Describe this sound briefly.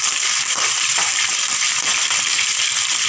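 Marinated beef tapa frying in hot oil in a skillet: a steady sizzle with scattered crackling pops.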